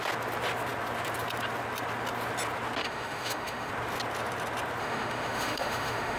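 A few scattered light footfalls and small knocks on a concrete shop floor over a steady low hum of room noise.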